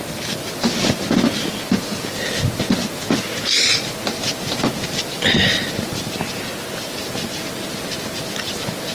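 Close-up handling noise as a sock is worked onto a foot one-handed: fabric rustling and scattered soft knocks and clicks against the phone's microphone, with one louder hissing rub about three and a half seconds in. It settles to low background for the last few seconds.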